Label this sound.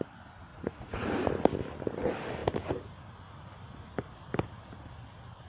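rustling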